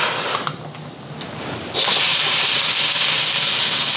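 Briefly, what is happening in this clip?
Chopped onions hitting hot oil in a wok.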